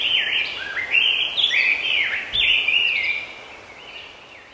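A songbird singing a run of quick chirped phrases that sweep up and down in pitch, fading out in the last second or so.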